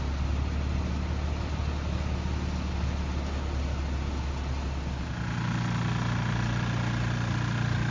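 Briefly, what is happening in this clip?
Bitimec single-brush power wash machine running with a steady, pitched mechanical hum as its brush works along the side of a motorhome.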